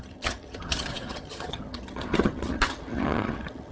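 Foil trading-card pack wrapper being torn and crinkled by hand, a run of scattered sharp crackles and clicks.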